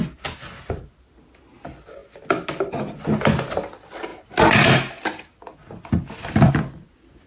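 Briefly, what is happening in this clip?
Handling knocks and scrapes as the clock case is taken apart: rubber bands pulled off and the aluminium-framed plexiglass front panel slid out and set down on the table. A series of separate knocks.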